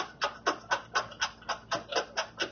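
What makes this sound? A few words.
ratchet wrench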